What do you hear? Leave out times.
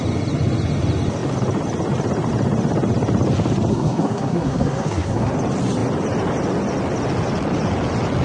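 Helicopter in flight, heard from on board: a loud, steady rush of engine, rotor and wind noise.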